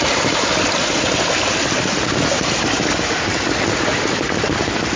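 Floodwater running across a road: a steady rush of water with many small splashes and patters.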